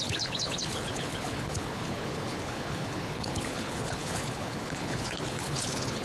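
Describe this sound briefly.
Rock hyrax nibbling and chewing dry plant stems, faint small crunching clicks over a soft outdoor hiss.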